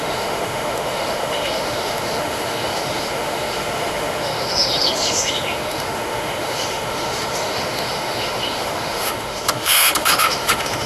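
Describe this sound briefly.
Outdoor ambience: a steady hiss with small birds chirping over and over in short high notes.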